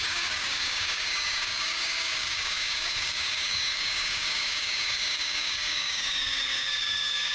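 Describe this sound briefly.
Corded electric drill boring a hole through a metal awning bracket.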